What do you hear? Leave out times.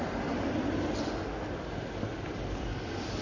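Street traffic ambience: steady road noise from cars on the adjacent road.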